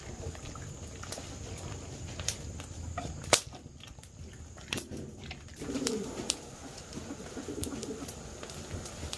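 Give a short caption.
Birds cooing at intervals, with irregular sharp knocks and clatter throughout.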